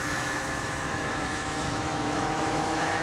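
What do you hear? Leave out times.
Several small two-stroke kid kart engines buzzing as the karts race around the track, their pitch wavering up and down as the drivers go on and off the throttle through the corners.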